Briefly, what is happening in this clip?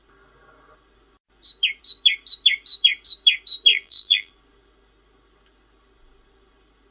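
Cinereous tit (glatik batu/wingko) singing.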